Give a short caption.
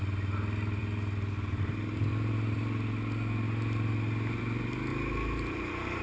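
Quad bike (ATV) engine running steadily under way, heard close up.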